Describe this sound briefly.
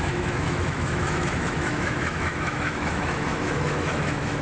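Diesel locomotive hauling a passenger train along the platform as it pulls into the station: a steady low engine drone with rolling wheel noise from the coaches.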